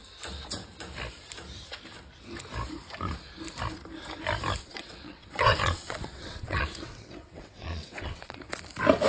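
Pig grunting again and again in short, low grunts, with a louder grunt about six seconds in.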